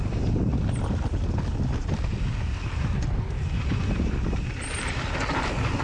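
Wind buffeting the camera microphone over knobby mountain-bike tyres rolling fast on dry dirt and loose gravel, with steady small rattles and ticks. About four and a half seconds in, a louder hissing scrub as the tyres carve through a bermed turn.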